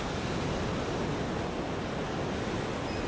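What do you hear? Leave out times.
Ocean surf.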